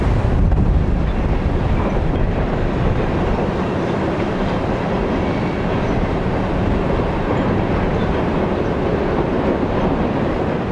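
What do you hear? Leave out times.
Freight train cars rolling past: a steady, loud rumble and clatter of steel wheels on the rails.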